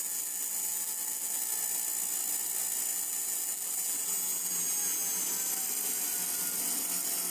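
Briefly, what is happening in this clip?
Homemade electric scale-model turbofan: its electric motor, gear train and 16:1 geared flywheel whine at a high pitch.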